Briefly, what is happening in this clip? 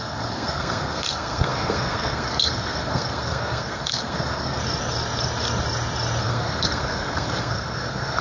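Hoof nippers cutting the overgrown wall of a horse's hind hoof.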